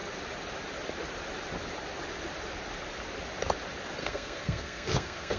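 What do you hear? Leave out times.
Stones knocking and clacking against one another as rocks are set by hand into a dry-stone wall: a dozen or so sharp, irregular knocks.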